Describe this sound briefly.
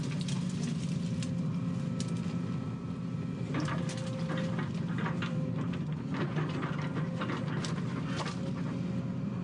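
Excavator diesel engine running steadily under hydraulic load, heard from inside the cab, with repeated cracks and snaps of brush and saplings being broken and pushed by the bucket.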